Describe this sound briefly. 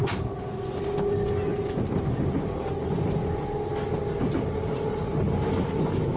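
JNR 189-series electric train heard from inside the passenger car, pulling away and accelerating. Its traction motors and gears make a whine of several tones that rises slowly and steadily, with scattered short clicks of the wheels over rail joints.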